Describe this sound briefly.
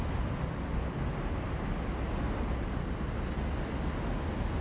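Jet engines of a FedEx MD-11 trijet at takeoff thrust during its takeoff roll: a steady, deep rumble of jet noise.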